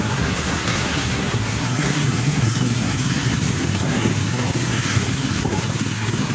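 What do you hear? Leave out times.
Small motorcycle engine running steadily while riding along a road.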